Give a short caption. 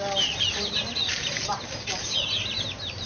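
Chickens calling: a long run of short, high, falling peeps from young birds.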